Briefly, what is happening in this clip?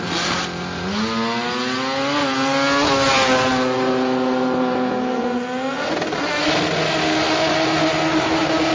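Rotary-engined drag race cars running loud at high revs, in several clips cut together.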